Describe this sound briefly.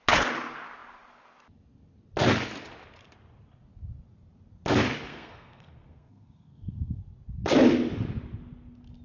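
Short-barreled .22 LR revolver firing Aguila standard-velocity rounds.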